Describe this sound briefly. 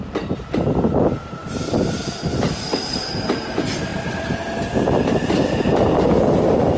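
JR East E233 series 3000 and E231 series 1000 electric commuter train pulling out of a station.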